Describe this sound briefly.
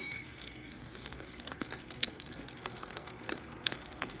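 Ooni gas-fired pizza oven running, its burner hissing while the pizza on the stone sizzles and crackles with irregular sharp pops as it bakes.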